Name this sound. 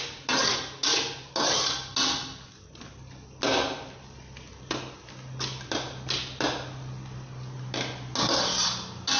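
spatula and wok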